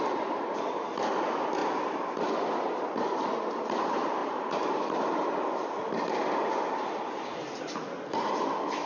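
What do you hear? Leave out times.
Tennis balls struck by rackets and bouncing on a hard court in a baseline rally.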